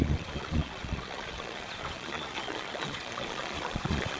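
Wind buffeting the microphone in irregular gusts aboard a sailing canoe under sail, over a steady wash of choppy water against the hull.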